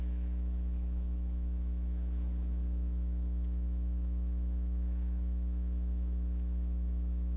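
Steady electrical mains hum with a few faint, sharp clicks of small metal parts being handled, as a screw is started into a folding knife's handle.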